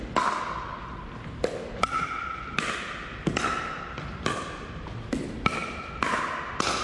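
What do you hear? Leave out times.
A pickleball rally: paddles striking the hollow plastic ball back and forth, each hit a sharp pock with a short ring and a hall echo.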